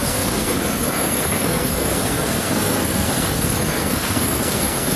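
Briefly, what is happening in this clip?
Turbocharger-based home-built turbojet engine running loud, its turbine whine climbing in pitch as it spools up.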